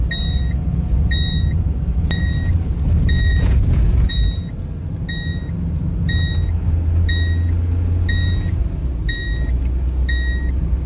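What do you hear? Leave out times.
Car's seat-belt reminder beeping for an unfastened seat belt while driving.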